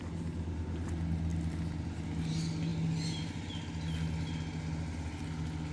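The engine of a tracked rice-field spray vehicle idling with a steady low hum.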